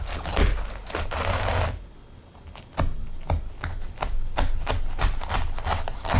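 Pizza with a browned crust being cut into a slice: a run of short crunching clicks, about three a second, with a brief scraping rasp about half a second in and a short pause partway through.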